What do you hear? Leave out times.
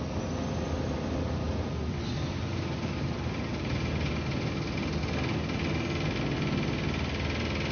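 Optare Solo single-deck bus heard from inside the saloon, its diesel engine and drivetrain running steadily as it drives.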